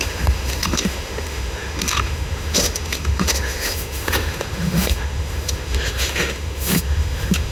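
Irregular scratching and small clicks of hands sifting and poking through loose dirt and rock chips while searching for a quartz crystal.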